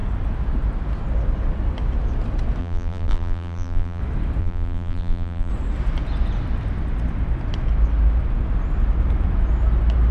Soundscapes > Urban
City of Ghent 1
Soundscape of the city of Ghent. December 2025. Recorded with Stogie microphones in a Zoom F3.
city, belgium, ambiance, ghent